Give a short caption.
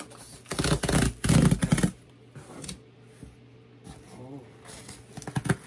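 Cardboard box and packing material being handled and pulled out.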